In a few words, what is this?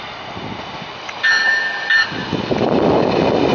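light rail train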